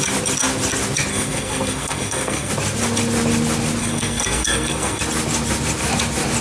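Brass chronometer wheel being polished on a hand-turned screw head polishing tool: a soft, steady metal-on-metal rubbing with scattered small clicks. Sustained background tones sit underneath, changing about two and a half seconds in.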